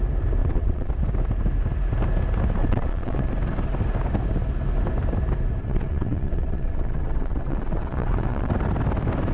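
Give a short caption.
Helicopter rotor and turbine running steadily in flight, a loud continuous drone with a thin steady high whine, heard from the open side door with wind noise.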